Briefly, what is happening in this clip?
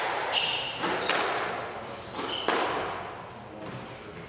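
A squash rally in an enclosed court.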